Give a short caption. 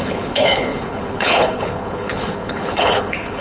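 Metal parts of an IKEA MACKAPÄR shoe rack scraping, rubbing and clicking together in short irregular bursts as they are pressed and worked by hand.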